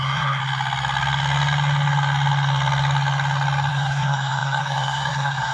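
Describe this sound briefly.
Ford farm tractor's diesel engine running steadily under load as it pulls a disc harrow through a ploughed field, a continuous low drone.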